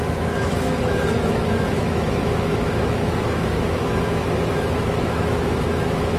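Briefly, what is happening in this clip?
Steady hum of the van's idling engine heard inside the cargo area, with several constant tones.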